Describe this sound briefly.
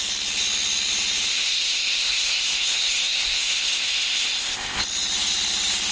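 Handheld angle grinder cutting into the steel of an excavator bucket, running steadily with a high grinding hiss of disc on metal.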